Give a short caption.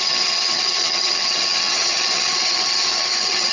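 Wet vac running steadily with a high whine, its hose nozzle drawing dirt and coil-cleaner foam off an air handler's evaporator coil.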